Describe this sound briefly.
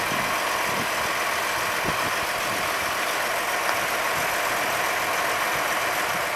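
Steady engine and machinery noise, like a heavy truck idling, with a few faint ticks now and then.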